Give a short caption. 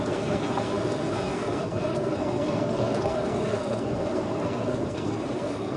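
Golf cart driving along: a steady running drone with road noise.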